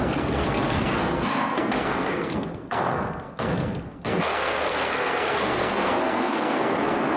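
Old wooden subfloor boards being pried up with a pry bar: repeated cracking and knocking of wood. From about halfway a power drill runs steadily.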